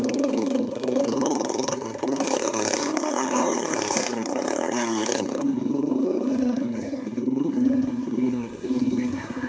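Royal Enfield Bullet's single-cylinder engine running loud, its exhaust blowing through a loudspeaker horn tied to the silencer. It revs harder and sounds brighter for a few seconds about one and a half seconds in, then settles back to a steady pulsing beat.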